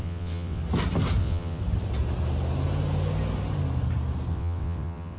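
Pickup truck towing a jet ski trailer driving slowly past: its engine a steady low hum that fades near the end, with a brief clatter about half a second in.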